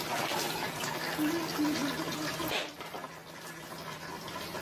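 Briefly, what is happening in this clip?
Water poured from a plastic dipper over a person bathing, with repeated scoops from a plastic tub and splashing.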